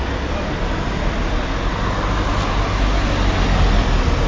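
Street traffic noise: a motor vehicle's engine running close by over the steady hum of a city street, a little louder about three and a half seconds in.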